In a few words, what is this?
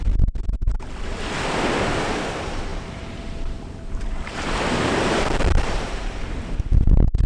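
waves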